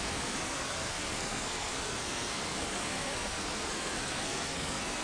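Steady, even hiss of static, unchanging in level, with no other sound standing out.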